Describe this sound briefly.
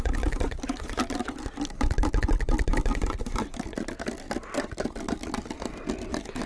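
Rapid tapping and rubbing on a small metal tin can held right up to the microphones, a fast stream of tinny clicks.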